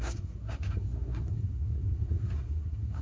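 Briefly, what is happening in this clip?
Ink pen scratching across sketchbook paper in quick, irregular hatching strokes, over a low steady rumble.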